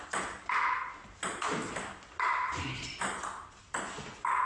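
Table tennis rally: the ball knocking sharply off the bats and bouncing on the table, about eight crisp clicks at an uneven pace of one to two a second, with one player chopping on long-pimpled rubber (Tibhar Grass D.TecS).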